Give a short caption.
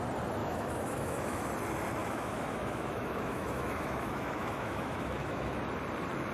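71-931M Vityaz-M tram passing close by and pulling away.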